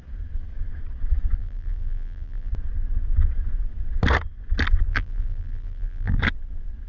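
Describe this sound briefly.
Mountain bike ridden fast down a forest dirt trail, heard from a bike-mounted camera: a steady low rumble of wind and vibration on the microphone under the tyres' rolling noise, with sharp knocks and rattles as the bike hits bumps and roots.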